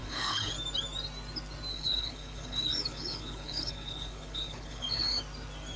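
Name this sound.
chirps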